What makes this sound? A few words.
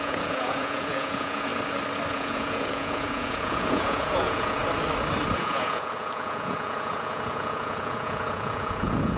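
fire engine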